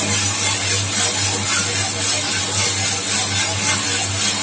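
A Super Roaster 3.5 kg drum coffee roaster running with a fresh charge of beans tumbling in the drum: a steady low hum under a rustling, hissing wash.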